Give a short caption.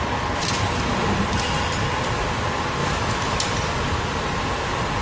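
Steady machinery noise from an automatic CNC glass cutting line, a continuous hum and whir.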